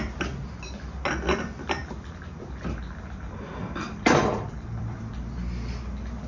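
A glass tea cup and saucer being handled on a table, making a series of light clinks, with one louder knock about four seconds in.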